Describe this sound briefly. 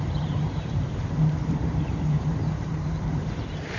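Outdoor ambience of small birds chirping over a steady low hum.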